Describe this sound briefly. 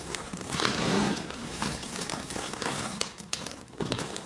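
Hands squeezing and crushing a pile of dry, brittle soap flakes. It is a dense crunchy crackle that swells with each grab and eases between them.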